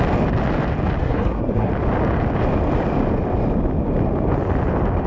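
Wind buffeting the microphone: a loud, steady low rumble with no let-up.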